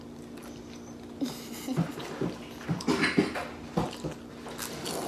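Close-up eating sounds: chewing and crunching of fried fish tacos in crisp taco shells, with irregular crackly bites and mouth smacks starting about a second in, over a faint steady hum.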